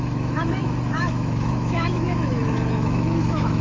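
A small engine running steadily with an even low drone. Faint distant voices can be heard over it.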